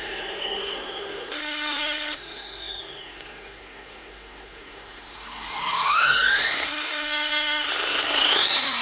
Kaliningrad, Russia, elctromagnetic traffic
scanning the street with electromagnetic antenna